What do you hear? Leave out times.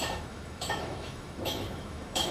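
Screws being tightened by hand into the soft-board pad of a steel tripod arm rest.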